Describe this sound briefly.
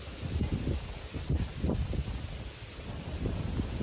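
Wind buffeting the microphone in gusts, a low, uneven rumble.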